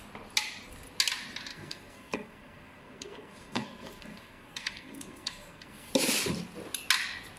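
A power cord and plastic plug adapter being handled: scattered light clicks and knocks, with a louder rustling burst about six seconds in.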